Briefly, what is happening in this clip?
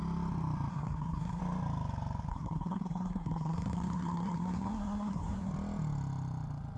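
SSR Motorsports 110cc pit bike's single-cylinder four-stroke engine, its pitch rising and falling as the rider opens and closes the throttle.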